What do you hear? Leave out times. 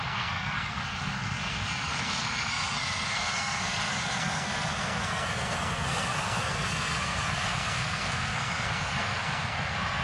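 Airbus A321 airliner's jet engines during landing and rollout.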